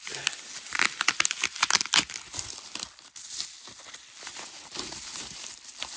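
Packaging crinkling and rustling in irregular sharp crackles as items are pulled out of a box one at a time, busiest about one to two seconds in.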